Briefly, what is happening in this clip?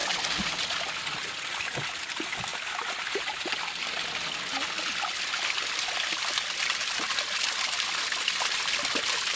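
A small, narrow waterfall about 1.8 m high falling from a clay step and splashing steadily into a shallow pool at its foot: a continuous hissing trickle of water.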